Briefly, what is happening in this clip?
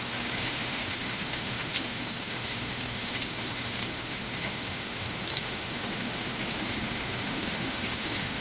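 Heavy hurricane rain pouring down steadily, with a constant hiss and many individual drops spattering sharply on nearby surfaces.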